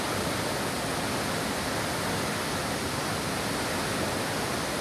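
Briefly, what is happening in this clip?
Steady, unbroken rush of a large waterfall, the Velo de Novia falls at El Chiflón, the biggest of the cascades there.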